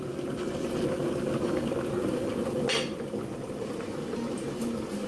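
Curry chicken bubbling at a steady simmer in an aluminium pot on the stove, with one sharp clink about three seconds in.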